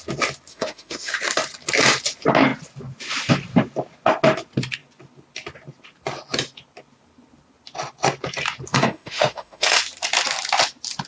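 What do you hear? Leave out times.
Hockey card box packaging and a foil pack wrapper being torn open by hand: irregular rips and crinkles.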